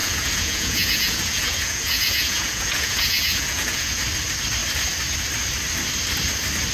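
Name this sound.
cricket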